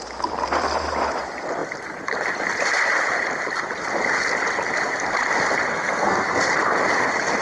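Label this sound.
kayak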